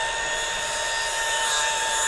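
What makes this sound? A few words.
drill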